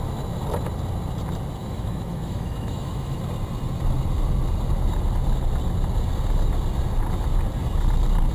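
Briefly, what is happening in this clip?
Steady low rumble of a car driving on a snow-covered road, picked up by a dashcam inside the cabin.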